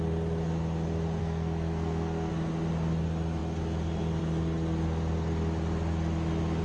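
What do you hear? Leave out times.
Cessna 172S's four-cylinder Lycoming engine and propeller droning steadily in flight, an even hum.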